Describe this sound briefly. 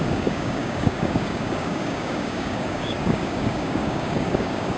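Big, sloppy storm surf breaking and churning on the beach, with strong wind buffeting the microphone in uneven low gusts.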